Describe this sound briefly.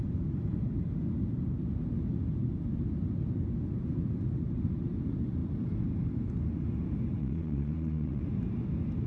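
Airliner cabin noise: a steady, loud, low drone of jet engines and airflow heard from inside the plane, holding an even level and pitch throughout.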